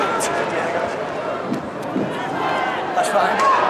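Rugby league stadium crowd: a steady murmur of many voices with scattered shouts, growing louder near the end.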